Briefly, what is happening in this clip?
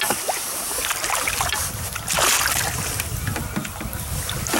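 Irregular bursts of water splashing and sloshing beside a jet ski as a big catfish on a hand-hauled jug line is brought up to the surface.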